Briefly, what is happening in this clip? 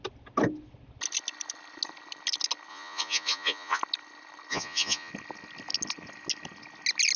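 Irregular metal clinks and knocks of hand tools against the Super Beetle's steering and suspension parts as the tie rod assembly is refitted.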